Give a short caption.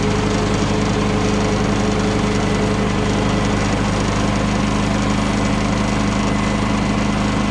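Small gasoline engine of a Woodland Mills HM130 portable bandsaw mill running steadily at an even speed.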